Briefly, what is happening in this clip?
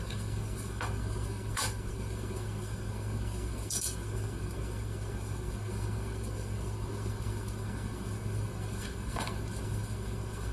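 A few sharp clicks and knocks as audio cables are handled and their plugs pushed into the jacks of a V800 sound card.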